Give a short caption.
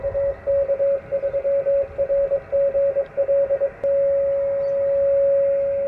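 Morse code beacon on 2 metres heard through a Yaesu transceiver's speaker.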